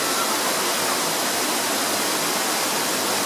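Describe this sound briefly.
A steady, even rushing noise like running water, unchanging throughout with no distinct events.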